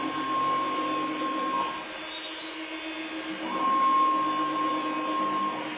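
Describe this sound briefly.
Vertical UV wall printer running: a steady hum from its air-cooling fans, with the print carriage's brushless servo motor whining as the head sweeps back and forth.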